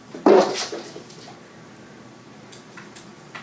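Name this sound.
cat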